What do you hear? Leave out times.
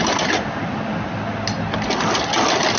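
RMI sewing machine stitching a straight seam through cotton fabric.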